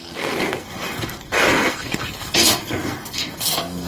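Heavy breathing close by: several loud, breathy puffs, irregular and about a second apart.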